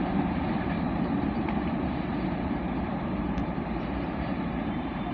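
Train hauled by a WAG-7 electric locomotive moving away along the track: a steady rumble of wheels on rails that eases a little toward the end. A steady tone comes in near the end.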